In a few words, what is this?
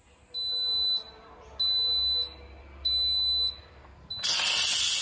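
pressure cooker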